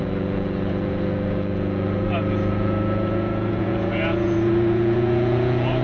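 Goggomobil's small two-stroke twin engine heard from inside the cabin, pulling steadily as the car gathers speed, its pitch rising slowly throughout.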